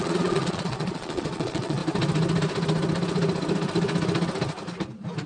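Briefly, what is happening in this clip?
CNY E900 computerized embroidery machine stitching a test design at high speed.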